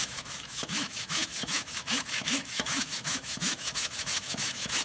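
Hand saw cutting through the trunk of a standing tree, with fast, even back-and-forth strokes, each stroke a raspy scrape.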